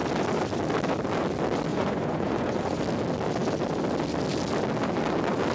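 Wind rushing steadily over the microphone on a boat at sea.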